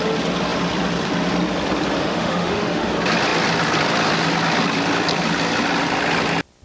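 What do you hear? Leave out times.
Boat engine running steadily under a rush of wind and water on the camcorder microphone, heard from on board a boat under way.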